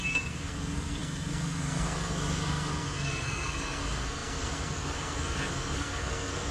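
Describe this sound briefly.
Steady road traffic noise.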